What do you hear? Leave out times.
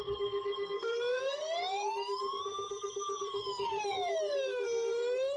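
Weather alert radios sounding their alarms for an incoming severe thunderstorm warning: a steady alert tone over a harsh buzzing tone.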